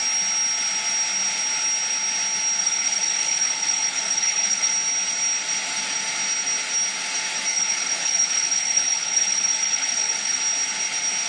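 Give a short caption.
1950s Budworth jet engine running.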